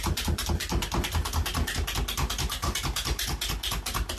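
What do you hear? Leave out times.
Handheld plunger-style blade meat tenderizer pressed down again and again into a raw chicken breast on a cutting board.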